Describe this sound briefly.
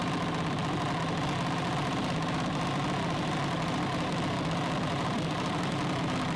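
Junior dragster's single-cylinder engine idling steadily and loudly, warmed up before a run.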